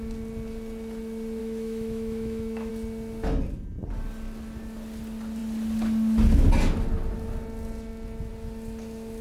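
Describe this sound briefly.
Hydraulic pump of a stationary waste compactor running with a steady hum while the ram pushes mixed waste into the container.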